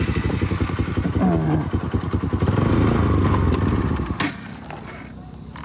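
Motorcycle engine running loudly, its rapid firing pulses strong, then falling away about four and a half seconds in to a quieter hum.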